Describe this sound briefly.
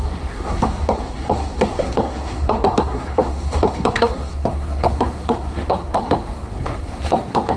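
Chalk writing on a blackboard: an irregular run of small sharp taps and short scrapes as letters are written, over a faint steady low room hum.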